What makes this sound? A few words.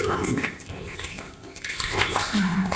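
bathtub water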